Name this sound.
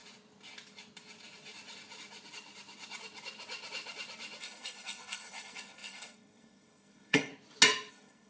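spoon and sieve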